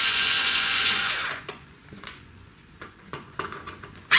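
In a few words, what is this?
electric screwdriver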